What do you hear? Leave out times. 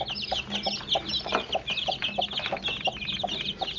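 A brood of newly hatched chicks peeping continuously and rapidly, high-pitched.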